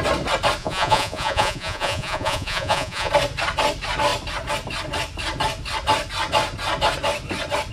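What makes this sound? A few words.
hand tool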